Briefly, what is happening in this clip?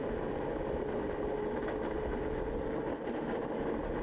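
Razor go-kart's electric drive motor whining steadily under way, its pitch drifting slightly with speed, over a continuous rumble of small tyres on a concrete street.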